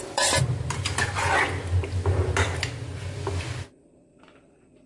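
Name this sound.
cookware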